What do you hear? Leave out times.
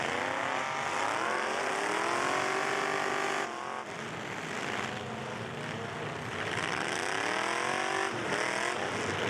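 Several demolition derby pickup truck engines revving hard, their pitch climbing and falling again and again as they rev and back off, over a steady wash of crowd noise.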